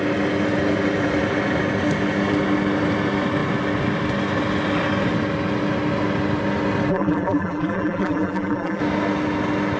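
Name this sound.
motor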